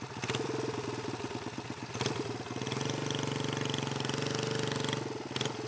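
Small single-cylinder Briggs & Stratton engine, a modified 5-horsepower unit, running steadily on a one-wheel motorcycle. It grows a little louder about two and a half seconds in, with a few sharp clicks over the top.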